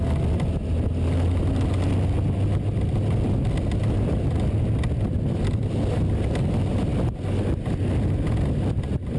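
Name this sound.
motorcycle engine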